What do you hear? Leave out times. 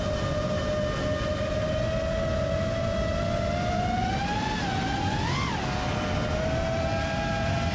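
FPV quadcopter's brushless motors and propellers whining, the pitch rising and falling with throttle.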